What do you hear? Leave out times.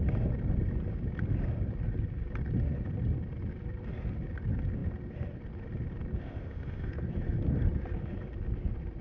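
Maxx Huraxdax fat bike rolling over a gravel track: an uneven low rumble of the tyres on loose stones and wind buffeting the microphone, with scattered sharp clicks and rattles.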